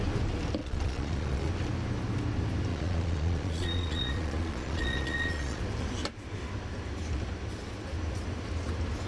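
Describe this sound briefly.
Steady engine and road rumble heard inside a moving tour coach. Late on there are a couple of short high beeps, and just after them the noise dips suddenly for a moment.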